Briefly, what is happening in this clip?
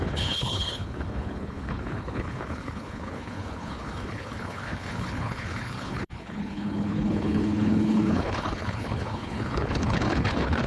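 Road noise from riding in city traffic, heavy wind rush on the microphone over passing engines and tyres.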